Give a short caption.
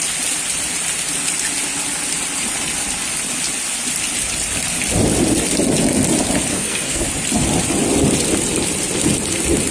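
Heavy rain pouring steadily.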